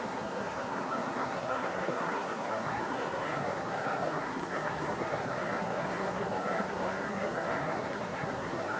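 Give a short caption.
A huge flock of snow geese calling: a steady chorus of many overlapping honks, with two short sharp clicks.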